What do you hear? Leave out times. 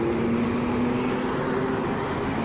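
Busy city street traffic passing close by: a bus, cars and scooters running and pulling away.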